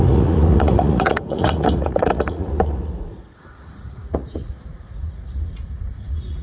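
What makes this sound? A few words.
camera handling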